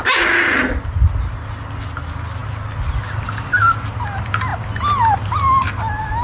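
Puppies whimpering in short, high, squeaky whines, with one louder, harsher cry about half a second in.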